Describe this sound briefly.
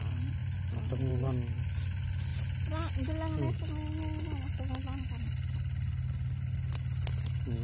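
Plastic sticky insect-trap sheet being handled.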